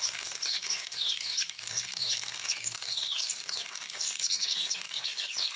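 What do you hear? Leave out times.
Small songbirds chirping and twittering nonstop in quick down-slurred notes.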